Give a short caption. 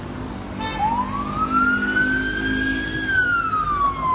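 Emergency vehicle siren in a slow wail.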